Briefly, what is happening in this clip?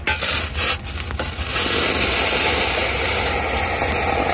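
A few light knocks of a utensil on cookware.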